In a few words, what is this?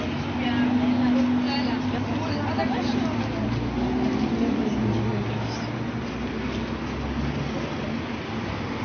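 street traffic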